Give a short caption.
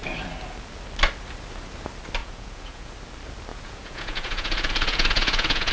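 A few sharp clicks as a film projector is handled.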